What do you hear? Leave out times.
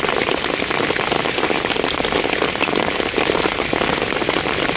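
Steady rain falling on a surface: an even hiss with many separate drop hits.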